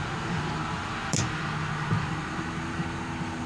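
Autoterm Air 2D diesel heater's dosing fuel pump giving one sharp click about a second in, a single stroke of its slow pulsing. It is priming the still-empty fuel line with diesel on the heater's first start.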